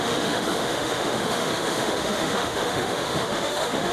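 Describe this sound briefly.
Hailstorm with heavy rain: a dense, steady clatter of hailstones and rain striking the roof, windows and ground, made of countless small impacts.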